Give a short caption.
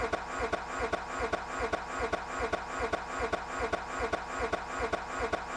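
Toyota 86's starter cranking the engine over and over in a steady, even rhythm without it catching: the engine is failing to start.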